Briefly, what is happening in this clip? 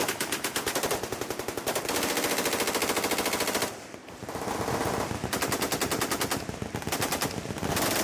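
Belt-fed machine guns firing long, rapid automatic bursts, almost without a break.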